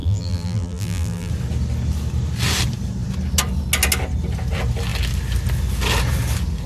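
Scattered metal clicks and short scrapes of a ratchet and oxygen-sensor socket working on a seized downstream O2 sensor in a 1999 Jeep Cherokee XJ's exhaust, over a steady low rumble; the clicks bunch together about three and a half seconds in. The sensor is stuck fast and won't budge.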